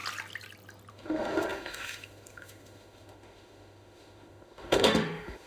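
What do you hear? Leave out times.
Hands squeezing and swishing chunks of raw meat in a stainless steel basin of water, soft sloshing and splashing.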